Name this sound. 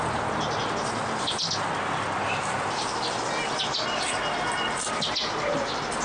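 bird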